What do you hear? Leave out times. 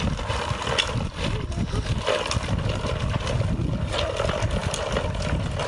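Plastic wheels of a small child's ride-on bike rolling and rattling over concrete paving blocks: a steady rough noise dotted with many small clicks.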